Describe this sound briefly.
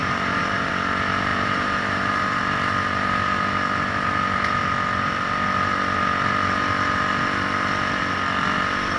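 Vehicle engine running steadily while driving, with a steady whine over a low rumble.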